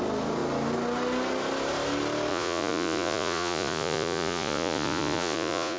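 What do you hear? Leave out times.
Cammed 5.7 Hemi V8 with headers in a Dodge Charger R/T, making its final pull on a chassis dyno during tuning.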